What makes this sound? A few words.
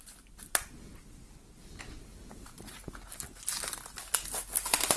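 plastic wrap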